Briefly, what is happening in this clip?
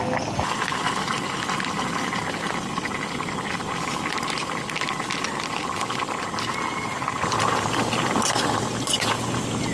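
A pot of stew bubbling on a portable gas canister stove, with the burner's steady hiss.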